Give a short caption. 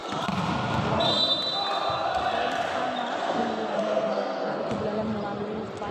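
Volleyballs thumping and bouncing on a sports-hall court, with voices and chatter echoing in the large hall.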